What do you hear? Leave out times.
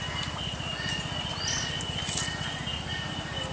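Rural outdoor ambience: a bird chirps briefly a couple of times over a steady high thin drone and a low rumble.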